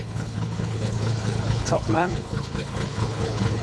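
Narrowboat diesel engine idling steadily in the lock, a low even chugging hum.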